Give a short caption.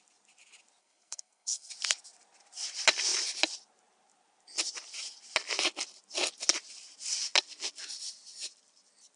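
Cardboard shipping box being handled and moved on a table: scattered clicks.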